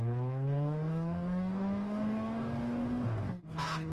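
Stage 2+ tuned Volkswagen Polo GT TSI's turbocharged petrol engine accelerating hard from a launch, heard from inside the cabin. The engine note rises steadily in pitch for over three seconds, then drops sharply as the gearbox shifts up.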